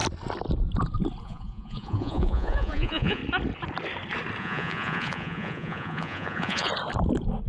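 Pool water splashing and sloshing against a waterproof camera held at the surface, with many small irregular clicks and splashes. Near the end comes a louder low surge of water as the camera goes under.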